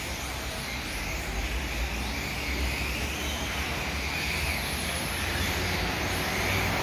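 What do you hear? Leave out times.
Several 1/10-scale electric RC touring cars racing: a steady whine from their motors and drivetrains that swells and fades as the cars pass, over a low rumble.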